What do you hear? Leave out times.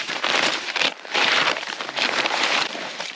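Rustling and crinkling of a plastic tarp and a nylon tent bag being handled close by, in irregular bursts as the tent is unpacked.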